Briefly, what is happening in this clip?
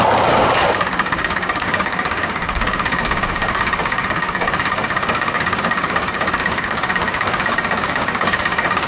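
Narrow-gauge steam train passing at close range.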